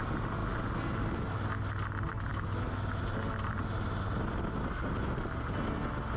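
Motorcycle engine running steadily at cruising speed, heard from a camera mounted on the moving bike, with wind rushing over the microphone and road noise.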